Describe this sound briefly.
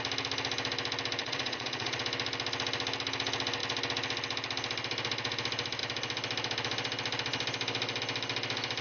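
Tabletop airplane whirl running steadily, its model planes spinning round the post, with an even mechanical hum that keeps one pitch.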